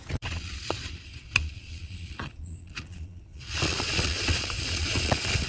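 Footsteps crunching in fresh snow, scattered and uneven, with a low wind rumble on the microphone; a steady hiss rises in the last two seconds.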